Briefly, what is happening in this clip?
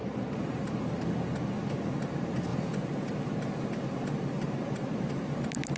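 Steady engine and road noise inside a slowly moving car's cabin.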